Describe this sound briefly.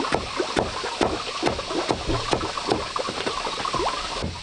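Steady, rapid chopping.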